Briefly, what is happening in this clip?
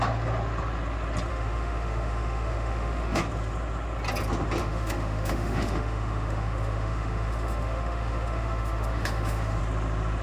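JCB JS81 tracked excavator's diesel engine running steadily under load while it digs and loads rock into a dump truck.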